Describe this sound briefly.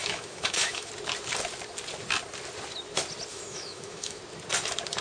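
Twigs and branches snapping and cracking as they are handled in brush.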